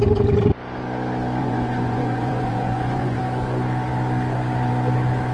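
An outboard motor pushing an inflatable boat along at steady cruising speed: an even, unchanging drone with water rushing past the hull. It follows a louder noisy stretch that cuts off abruptly under a second in.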